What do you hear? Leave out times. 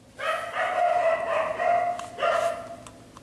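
A dog's voice.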